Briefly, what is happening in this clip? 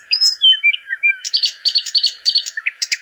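Birds chirping and calling in woodland: many short, high notes and quick downward-sweeping whistles.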